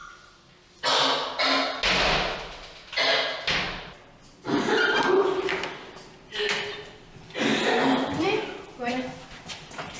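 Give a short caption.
Scattered thuds and knocks, a door being banged among them, with indistinct voices.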